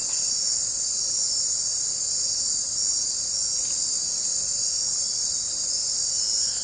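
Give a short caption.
Night insect chorus in tropical forest: crickets trilling in a dense, steady, high-pitched drone.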